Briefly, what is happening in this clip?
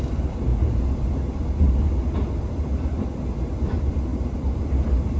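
Tsugaru Railway stove train's passenger carriage running along the line, heard from inside: a steady low rumble with irregular clicks of the wheels on the rails.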